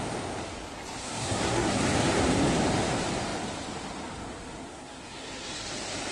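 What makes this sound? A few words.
sea waves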